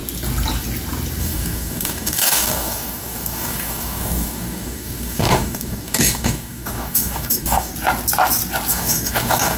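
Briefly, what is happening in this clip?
Chopped garlic frying in oil in a pot with a low, steady sizzle. A metal spoon stirs and scrapes against the pot in repeated bursts of clinks.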